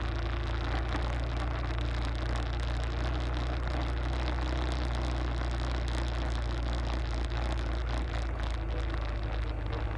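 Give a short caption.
Arctic Cat ATV running steadily while riding.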